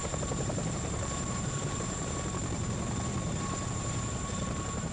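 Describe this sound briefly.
CH-47 Chinook tandem-rotor helicopter hovering, a steady, loud rotor beat with a high, even turbine whine over it.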